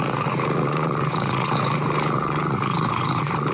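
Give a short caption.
Domestic cat purring steadily: a slow, rhythmic non-solicitation purr, the contented kind a cat gives while resting or being stroked.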